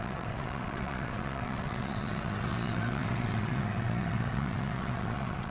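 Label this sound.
car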